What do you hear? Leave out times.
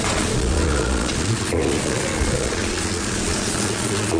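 Kuey teow and yellow mee stir-frying in two woks: a steady sizzle with a metal spatula stirring and scraping through the noodles.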